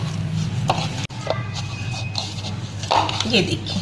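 Hand kneading crumbly Oreo-and-milk dough in a ceramic bowl, with a few sharp knocks of hand against the bowl; the loudest knock comes about three seconds in.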